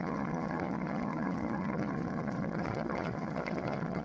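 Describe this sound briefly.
Mountain bike riding down a leaf-covered dirt trail, heard from a camera on the front fork: the knobby front tyre rolls over the ground in a steady rumble, and the bike rattles with constant small clicks.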